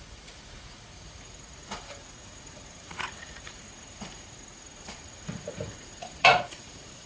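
Scattered light knocks and clatter of a plastic basket, bowls and a steel pot being handled on a wooden counter, with the loudest clack about six and a half seconds in. A faint steady high whine runs underneath.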